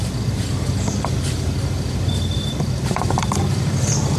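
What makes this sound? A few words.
woodland ambience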